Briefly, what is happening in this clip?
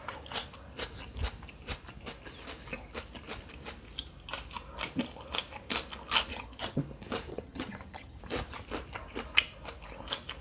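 A person chewing and biting mouthfuls of noodles and devilled fish close to the microphone, with many sharp crunchy clicks and snaps at an irregular pace.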